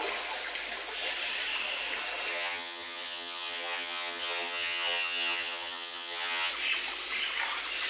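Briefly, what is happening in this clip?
Nature ambience.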